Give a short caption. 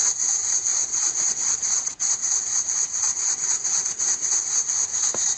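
A run of animal calls. First come two long, harsh screeching cries.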